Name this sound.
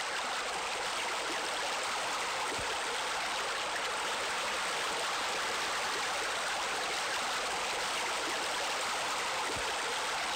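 waterfall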